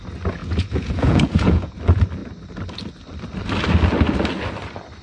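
Ice cubes clattering and knocking as someone digs in them for a drink, with many quick irregular knocks over low rumbling handling noise.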